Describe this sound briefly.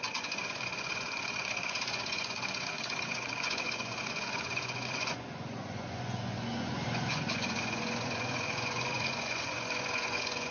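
Industrial overlock machine running at speed and stitching a decorative picot edge, with a fast, even mechanical chatter.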